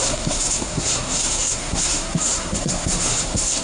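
Dry-erase marker writing on a whiteboard: a series of short, faint strokes with small ticks as the marker touches the board.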